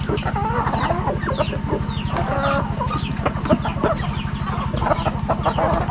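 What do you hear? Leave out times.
A flock of brown hens clucking and calling continuously, many short overlapping calls, over a steady low hum.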